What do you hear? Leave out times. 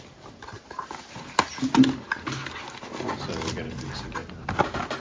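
Hands handling cardboard trading-card boxes and wrapped card packs: scattered light taps, knocks and rustles.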